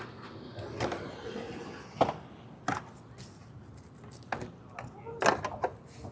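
Irregular sharp clicks and knocks, about eight over several seconds, with faint voices underneath.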